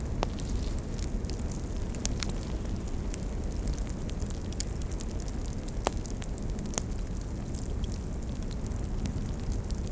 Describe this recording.
a small fire crackling underneath the tea tree's.